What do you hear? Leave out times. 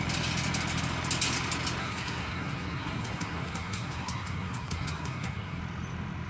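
Massey Ferguson tractors' diesel engines running as they work a hay field.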